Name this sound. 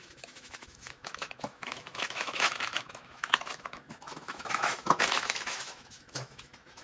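plastic packet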